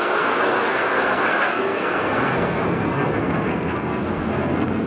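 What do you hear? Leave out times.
Su-30MK2 fighter jets flying overhead, their twin turbofan engines giving a loud, deep rumbling noise.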